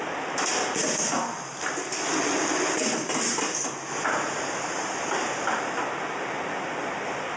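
Pneumatic multi-head paste filling machine working: bursts of compressed-air hiss from its valves and cylinders in the first half, with a few sharp clacks as the cylinders stroke, over a steady hiss.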